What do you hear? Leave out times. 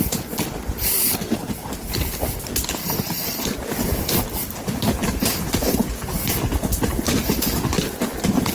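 Horse's hooves clopping at a walk on a rocky trail: a string of uneven hoof strikes.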